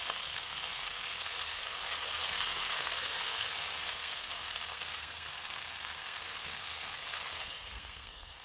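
Flat bean and tomato curry sizzling in a steel kadhai over a gas stove: a soft steady hiss that swells slightly in the middle and eases off near the end.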